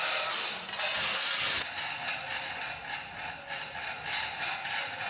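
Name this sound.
rattle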